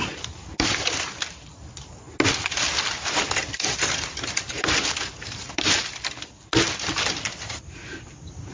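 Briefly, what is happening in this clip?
Duku chandong parang chopping wood.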